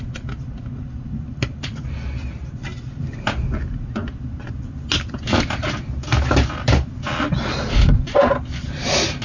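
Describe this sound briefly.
Small plastic miniature parts being handled and trimmed by hand.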